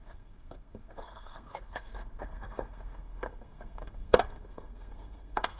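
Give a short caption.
Handling noises from fitting a webcam and pressing its thin cable into place along a laptop's plastic display lid.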